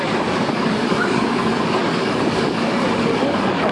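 A moving passenger train with its door left open: a loud, steady rush of wind and running noise through the open doorway.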